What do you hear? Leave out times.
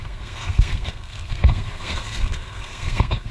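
Wind rumbling on the microphone over lapping, choppy water.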